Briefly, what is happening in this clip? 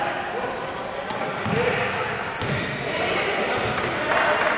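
Basketball game in a sports hall: players and coaches calling out, with the ball bouncing on the court.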